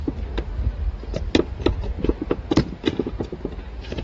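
An irregular series of light taps and knocks, about four a second, a few of them sharper clicks.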